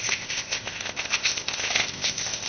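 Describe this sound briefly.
Plastic packaging being crinkled by hand.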